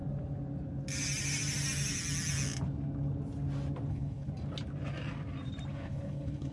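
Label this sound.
fishing reel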